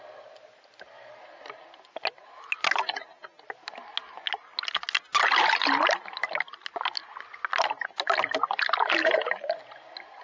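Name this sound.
water splashing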